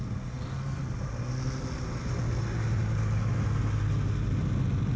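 Snowmobile engines running at idle, a steady low hum that gets somewhat louder about two seconds in.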